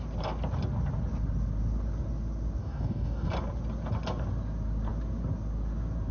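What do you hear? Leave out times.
JCB backhoe loader's diesel engine running steadily while digging, with many sharp clanks and knocks of the bucket and arm against rock and soil.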